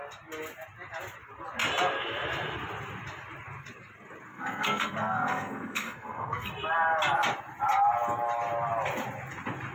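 Metal spatula clanking and scraping in a wok as fried rice is stir-fried, with a sudden sizzle about two seconds in that fades over the next couple of seconds. People talk over it, loudest near the end.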